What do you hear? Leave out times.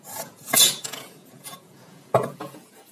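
Wooden block and tools handled on a wooden workbench: two sharp knocks as things are set down, the first the loudest, among soft rubbing and small taps.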